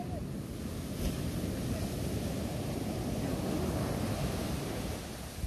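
Heavy surf breaking and washing up the beach in a steady rush, with wind buffeting the microphone. It swells in the middle and eases off shortly before the end.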